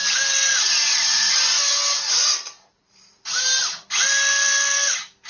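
Small high-speed electric motors and metal gearbox of a Huina 580 metal RC excavator whining in four bursts as the boom and stick are moved, each burst rising in pitch as it starts and falling as it stops; the first is the longest, the last is short, near the end. The arm motor with its worm drive runs uncovered, with no body fitted, and is the loudest.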